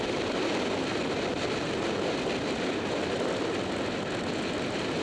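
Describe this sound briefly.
Steady rush of wind over an action camera's microphone on a motorcycle moving at road speed, mixed with the motorcycle's engine running at a steady cruise.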